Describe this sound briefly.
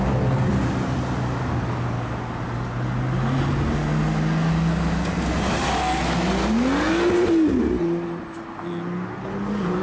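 Performance cars driving off one after another, led by a Porsche 911 GT3's flat-six, with engine notes rising as they accelerate.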